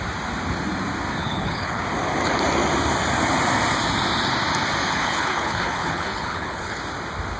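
Gusty wind rumbling on the microphone and rustling the trees, swelling about two and a half seconds in and easing off later. Short high chirps sound twice, faintly.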